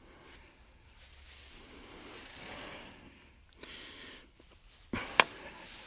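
Dry grass rustling and a nylon rope being handled as it is tied around a dead whitetail buck's head and antlers, with two sharp clicks about five seconds in.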